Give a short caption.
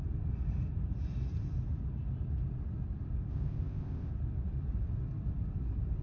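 Steady low rumble of a car driving along a road, tyre and wind noise heard from the moving vehicle.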